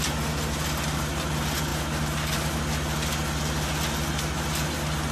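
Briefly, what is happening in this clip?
Revolver RT508 trommel screen running steadily, its engine giving a constant low drone, with scattered short clicks and knocks over it throughout.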